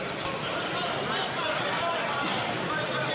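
Background crowd voices in a large sports hall: many people talking and calling out at once, none close enough to make out, a little louder in the second half.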